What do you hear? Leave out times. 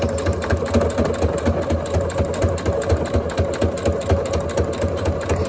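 Computerized sewing machine running a straight stitch through fabric, with a steady rapid rattle and motor hum.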